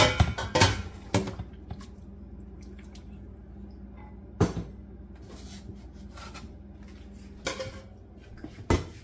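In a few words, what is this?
spoon and pot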